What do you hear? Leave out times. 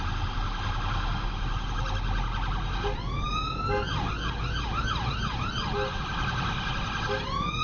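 Emergency vehicle siren heard from inside the cabin, mostly on a fast yelp.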